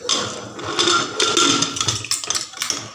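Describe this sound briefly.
Aluminium pressure cooker lid being fitted on and turned shut.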